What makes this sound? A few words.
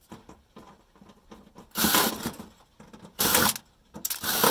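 cordless drill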